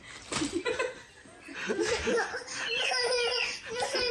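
A toddler babbling and giggling in a high voice, mostly in the second half.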